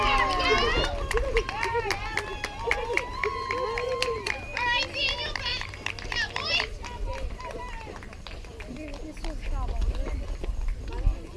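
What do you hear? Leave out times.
Spectators and players yelling and cheering a hit.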